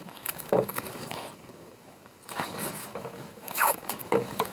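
Blue painter's tape being pulled off the roll in several short, zipper-like rips.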